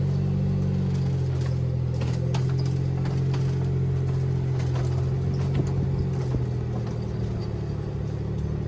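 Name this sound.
buggy engine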